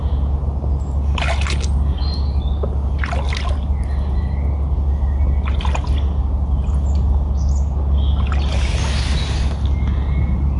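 Rubber wellington boots wading through shallow pond water, sloshing and splashing with each step, with a longer splash about eight and a half seconds in. Birds sing in the background over a steady low rumble.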